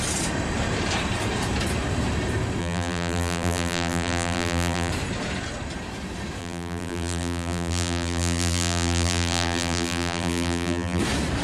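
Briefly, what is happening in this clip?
Coal train hopper cars rolling past at close range: a steady rumble with the clickety-clack of wheels over rail joints.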